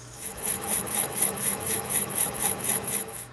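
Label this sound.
file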